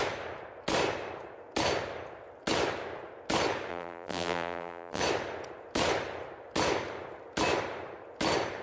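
Black Aces Tactical Pro Series semi-automatic bullpup shotgun firing a string of thirteen shots from a 20-round drum magazine, about one a second, quickening to rapid fire near the end.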